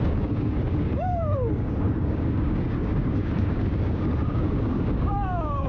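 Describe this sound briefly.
1925 Giant Dipper wooden roller coaster train running at speed over its track, a loud steady rumble.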